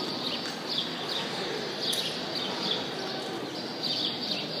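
Small birds chirping repeatedly: short, high chirps that slide downward, about two a second, over a steady hum of room noise in a large open-sided arena.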